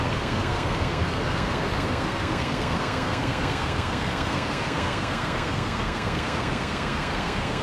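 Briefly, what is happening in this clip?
Stream water flowing and rushing steadily.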